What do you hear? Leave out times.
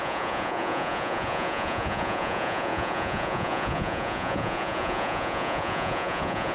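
Heavy rain falling as a steady rush, with gusty wind buffeting the microphone.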